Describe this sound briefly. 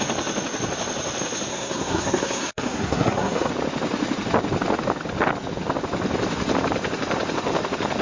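CH-47 Chinook tandem-rotor helicopter hovering close by.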